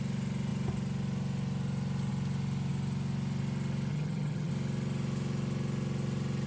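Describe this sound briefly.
A diesel engine running steadily, an even low hum.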